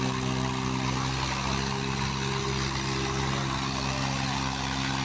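Diesel tractor engines running hard at full throttle under heavy load, pulling against each other in a chained tractor tug-of-war. The drone stays steady, with no change in pitch.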